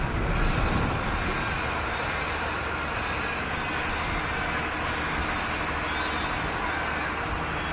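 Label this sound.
train horn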